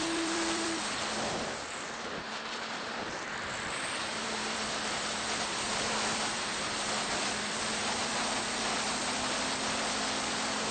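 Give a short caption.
Mako flying wing in flight, heard through its onboard camera's microphone: a loud, steady rush of wind over the airframe with the electric motor and propeller humming underneath.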